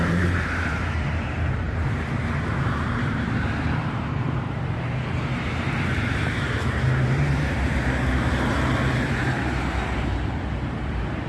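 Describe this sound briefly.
Steady street traffic.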